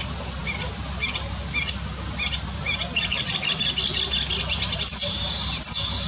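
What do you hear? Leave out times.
An Acrocephalus warbler singing.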